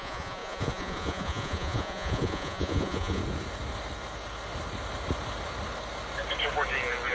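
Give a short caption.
A parked Pierce fire engine idling steadily.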